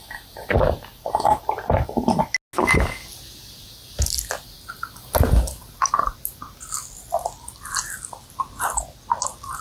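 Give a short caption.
Close-miked chewing of sticky, syrup-soaked yakgwa (Korean fried honey cookie), with irregular sticky mouth clicks and smacks.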